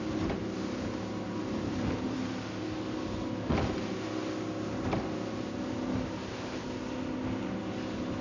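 Robalo 246 Cayman bay boat running at speed through a short chop: a steady outboard engine drone under rushing water and spray, with the hull slapping down on waves a few times, hardest about three and a half seconds in.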